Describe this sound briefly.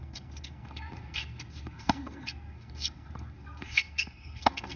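Tennis balls struck by rackets and bouncing on a hard court in a baseline hitting drill: sharp pops.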